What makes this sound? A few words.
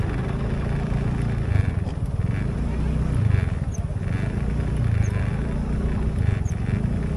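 motorcycle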